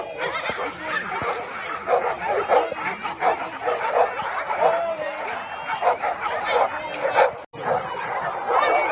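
A big crowd of golden retrievers barking over one another in a continuous din, with human voices mixed in. The sound drops out for an instant about seven and a half seconds in.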